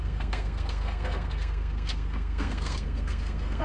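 Metal wheel clamps clicking and clanking as they are handled and fitted, a quick run of sharp irregular clicks over a steady low engine hum.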